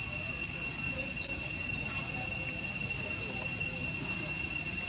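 Steady, high-pitched insect drone (crickets or cicadas) holding one unchanging tone, over a low rumble. A few faint clicks come in the first half, and a faint high chirp comes about four seconds in.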